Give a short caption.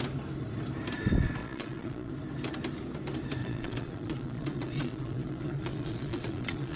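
The volcano tour's open cable lift moving along the shaft: its motor or winch hums steadily under fast, irregular clicking and rattling.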